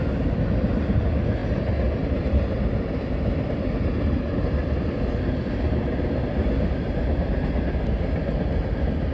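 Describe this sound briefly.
Union Pacific freight train of tank cars rolling past, its steel wheels making a steady rumble on the rails.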